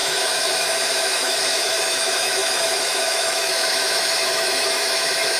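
Steady hiss and whir of a small forced-air gas melting furnace, its flame blown by an electric air blower, with a faint steady whine running through it.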